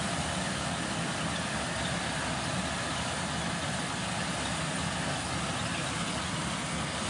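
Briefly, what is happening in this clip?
John Deere 6230R tractor engine and a trailed Grimme SE 75-55 harvester's machinery running steadily under load while lifting onions.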